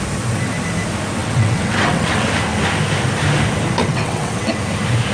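Steady hiss with light rustling and one sharp click about three and a half seconds in, from hands working the accelerator pedal sensor's wiring connector under the dashboard.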